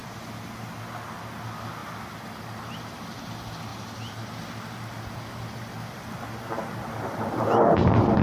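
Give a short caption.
Thunder.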